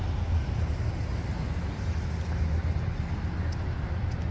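Outdoor town-street background noise: a steady low rumble, with a few faint light ticks about three and a half seconds in.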